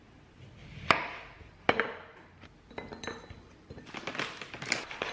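Kitchen knife cutting through a pear and striking a wooden cutting board: two sharp knocks close together about a second in. Then a run of small clicks and crinkles as the pear pieces are set into a glass dish and pumpkin seeds are poured from a plastic bag.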